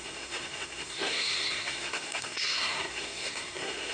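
Pencil shading strokes scratching on paper, with breathing close to the microphone and one sharp, sudden noise about two and a half seconds in.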